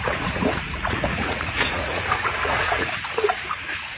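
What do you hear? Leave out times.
Shallow stream water splashing and sloshing in small, irregular bursts around legs wading in it, over a low steady rumble.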